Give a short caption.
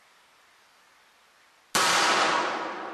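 A couple of faint clicks.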